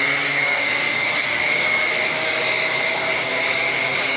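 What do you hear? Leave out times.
Small motorcycle engines running steadily at cruising speed, with a steady high whine over the engine note.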